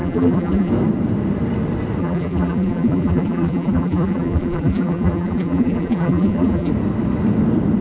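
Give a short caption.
Boeing 737-800's CFM56 jet engines and the airframe heard from inside the cabin during the takeoff roll: a loud, steady rumble as the jet accelerates down the runway.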